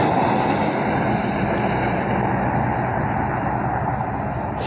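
Steady rumble of a running vehicle engine with a low hum, slowly easing, and a brief scratchy crackle just before the end.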